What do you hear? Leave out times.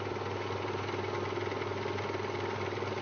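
Small lathe motor running steadily with a low hum, as a hand thread chaser cuts into the spinning ebonite pen section, adding brief higher scraping a few times.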